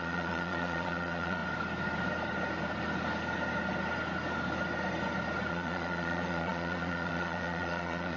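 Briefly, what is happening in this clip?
Borewell drilling rig running steadily as the drill pipe turns in the hole, with muddy water and rock cuttings spraying out around the pipe. A steady high whine sits over the constant machine noise.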